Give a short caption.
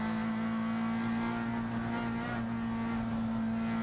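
Peugeot 306 Group A race car's four-cylinder engine heard from inside the cabin, held at high revs under full load.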